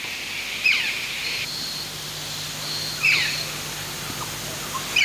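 Rainforest ambience: a bird gives a short falling call three times, about two seconds apart, over a steady high hiss.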